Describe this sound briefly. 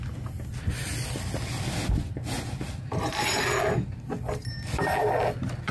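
Newspaper wrapping rustling and crinkling, with light knocks and rubbing as objects are handled on a table.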